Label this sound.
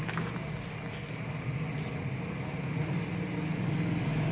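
engine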